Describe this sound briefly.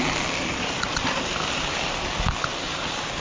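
Steady rushing noise of a chairlift ride.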